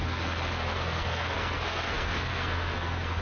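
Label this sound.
waves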